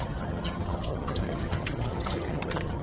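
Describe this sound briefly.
Water dripping and trickling, with scattered small splashes over a low, steady rumble.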